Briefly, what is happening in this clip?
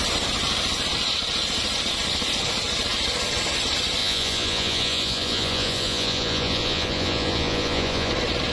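Home-built circular sawmill, a large circular blade driven by a stationary engine, running steadily while ripping through an old mahogany log. The sound is a continuous mix of engine noise and the blade cutting wood, and it shifts abruptly a few times.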